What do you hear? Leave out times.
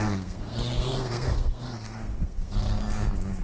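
Prism Quantum stunt kite and its 100-foot ribbon tail buzzing in the wind as the kite sweeps through the air.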